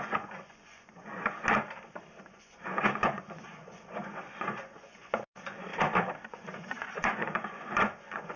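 A sewer inspection camera's push cable is fed by hand into the cleanout, with irregular rubbing and scraping strokes and several sharp knocks as the camera advances down the pipe.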